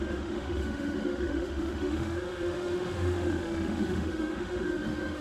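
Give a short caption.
Countertop blender motor running steadily at speed, pureeing roasted butternut squash and leeks into a thick soup.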